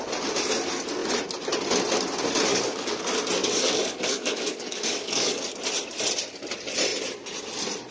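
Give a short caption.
Hand cart loaded with a washing machine rolling over a rough gravel lane, its wheels crunching and the cart and load rattling continuously with many small knocks.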